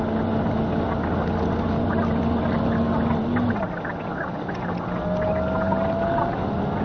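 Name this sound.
diesel train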